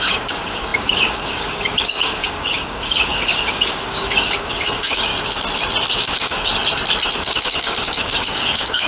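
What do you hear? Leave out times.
Goldfinches and siskins chirping and twittering in short, faint high calls scattered throughout, with bits of scratchy rustling among them.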